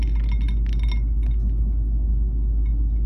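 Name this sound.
clinking ice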